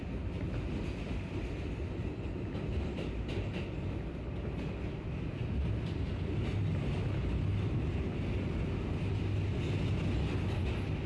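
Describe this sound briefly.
New York City subway 4 express train running at speed in the tunnel, heard from inside the car: a steady, heavy rumble of steel wheels on rail with light clicking over the track.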